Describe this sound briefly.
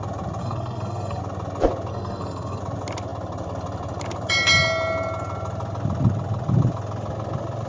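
Steady engine hum like a truck idling.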